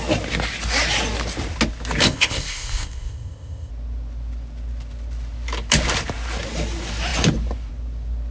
Sound effects > Vehicles
Seat belt being buckled and unbuckled in a Jeep Wrangler Sahara.
interior, automobile, auto, car, metal, vehicle, seat-belt